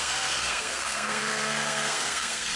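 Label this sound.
drill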